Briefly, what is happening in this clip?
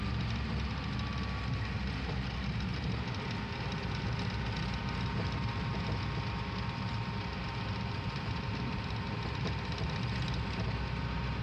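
Car engine and road noise heard from inside the moving car's cabin: a steady rumble with a faint whine that drifts slowly in pitch.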